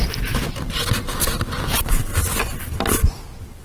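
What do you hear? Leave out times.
Baboon mouthing, licking and handling a trail camera right against its microphone: irregular scrapes, rubbing and sharp clicks and knocks on the camera housing.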